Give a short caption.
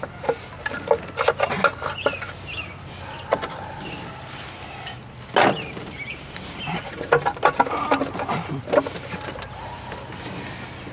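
Irregular metallic clicks and knocks as tools and bolts are worked at the valve cover of a small-block Chevy 305 V8 to take it off. The engine is not running.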